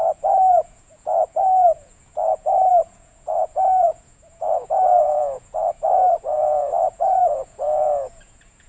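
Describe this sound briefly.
Spotted doves cooing over and over: short rolling coo phrases follow one another closely, with brief pauses between runs.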